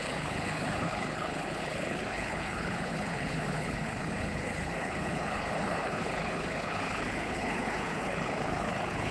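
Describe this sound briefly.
Airbus EC145 T2 helicopter lifting off and climbing away, its twin turboshaft engines and main rotor running at high power. It is loud and steady, a high turbine whine over the rotor noise.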